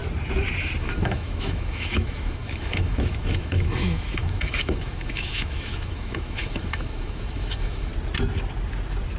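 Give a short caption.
A small pry bar working loose a car's interior trim panel: scattered clicks, knocks and snaps at irregular intervals.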